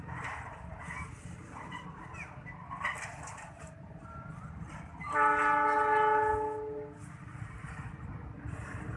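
A horn sounds once about five and a half seconds in, one steady note held for nearly two seconds, over a low steady rumble.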